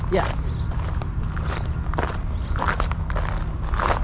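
Footsteps crunching on loose gravel at a steady walking pace, over a steady low rumble.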